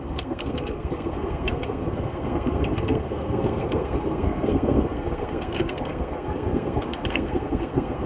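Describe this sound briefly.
Ratchet tie-down straps being worked by hand to cinch loaded produce bins onto a flatbed trailer.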